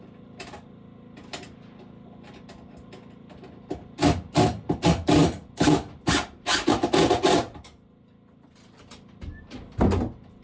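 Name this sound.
knocking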